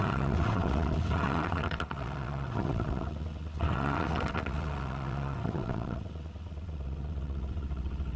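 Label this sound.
car exhaust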